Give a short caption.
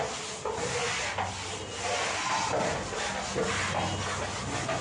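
Whiteboard being wiped clean by hand: a run of faint, uneven rubbing strokes across the board's surface.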